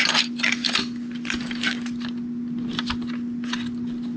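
Plastic LEGO bricks clicking and rattling as they are pressed together and fitted onto a baseplate by hand: a quick run of clicks in the first two seconds, the sharpest about a second in, then a few scattered clicks.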